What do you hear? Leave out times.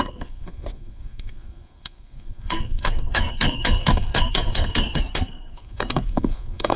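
Small ball-pein hammer tapping a steel hinge pin out of a Winegard antenna mast's metal base bracket. Scattered light metal taps.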